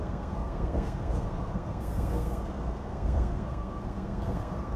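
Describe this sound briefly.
Cabin sound of a SEPTA GE Silverliner IV electric commuter railcar slowing into a station.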